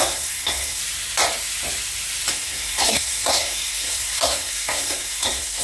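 Metal spatula knocking and scraping against a wok as raw chicken pieces are stir-fried with herbs and chillies, over a steady hiss of sizzling oil. The sharp spatula knocks come irregularly, about one every half second to second.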